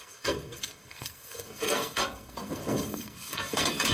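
Metal cabinet clunking and scraping against a hand truck as it is rocked onto the nose plate and tipped back: a string of separate knocks and rattles, the loudest near the end.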